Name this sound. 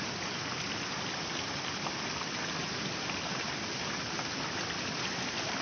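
river water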